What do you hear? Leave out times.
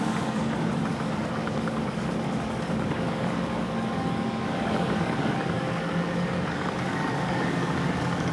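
Kubota compact track loader's diesel engine running steadily while it works, pushing and scraping up a pile of sawdust.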